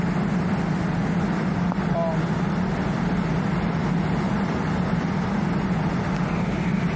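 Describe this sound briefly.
Korail commuter electric train at a station platform, giving a steady, loud hum and rumble.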